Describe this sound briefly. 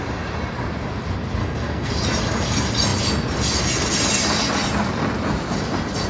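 Freight train rolling past on a curve.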